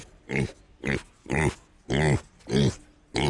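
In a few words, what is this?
pig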